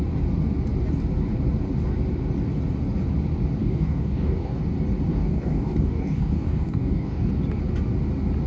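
Steady low rumble inside the cabin of an Airbus A321 taxiing at low speed, its engines at idle thrust.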